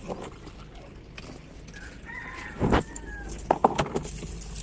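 A chicken calls once about one and a half seconds in, a short pitched call that dips slightly in pitch. Around it come several sharp clicks and snaps, the loudest about three and a half seconds in, as ripe tomatoes are picked by hand off the plant.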